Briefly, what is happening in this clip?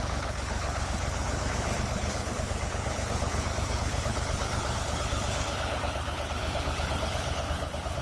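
Farm tractor engine running steadily with an even low throb.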